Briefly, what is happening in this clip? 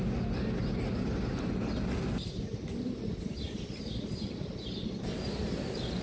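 Outdoor ambience: small birds chirping over a steady low rumble.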